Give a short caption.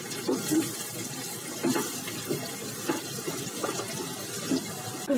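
Sliced onions frying in hot oil on a high flame: a steady sizzle with scattered pops and crackles.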